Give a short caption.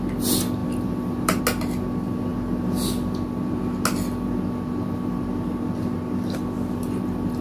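Forks and spoons clinking and scraping against ceramic plates and a soup bowl during a meal, in scattered light clicks. A steady low hum runs underneath.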